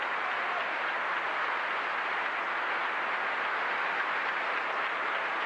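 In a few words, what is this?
crowd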